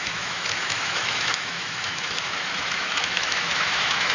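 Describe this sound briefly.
Model freight cars rolling along layout track close by.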